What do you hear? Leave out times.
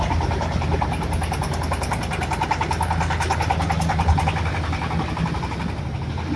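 Engine of a self-propelled, conveyor-type corn sheller running steadily as the machine drives along the road, with a fast, even chugging.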